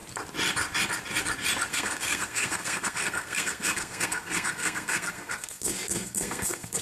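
A coin scratching the coating off a paper lottery scratch-off ticket in quick repeated strokes, faint and rasping, with a few louder separate strokes near the end.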